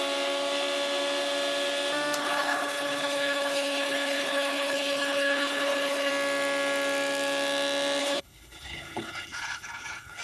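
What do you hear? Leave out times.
Scheppach HMS1070 planer-thicknesser running as a surface planer, its 1500 W motor and two-knife cutterhead planing a pine strip, with a shop vacuum drawing off the chips.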